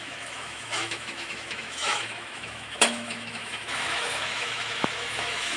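Spiced onion masala frying in a kadhai, a steady sizzle that grows louder from about four seconds in, under a low steady hum. A few utensil knocks sound, with a sharp click about three seconds in.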